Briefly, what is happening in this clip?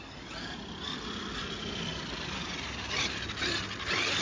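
Traxxas X-Maxx RC monster truck's brushless electric motor and gear drive whining as it runs on 8S power.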